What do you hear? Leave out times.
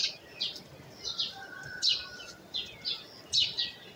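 Pigeon squabs a few days old squeaking.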